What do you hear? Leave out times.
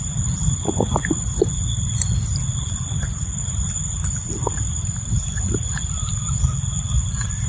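Insects chirring steadily in high, thin, pulsing tones over a low rumble, with small scattered clicks of a young macaque biting and chewing ripe mango.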